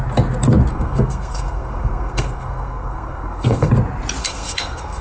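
Irregular metallic clicks and light knocks of a hand tool tightening a fitting on a diesel fuel filter held in a bench vise, a few taps close together about a second in and again near four seconds.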